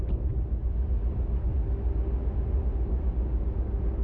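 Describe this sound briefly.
Loud, steady low rumble at the top of a ship's funnel while the ship is underway.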